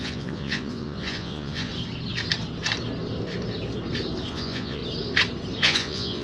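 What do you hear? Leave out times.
Fuel injectors of a BMW S55 engine being pulled and handled by hand.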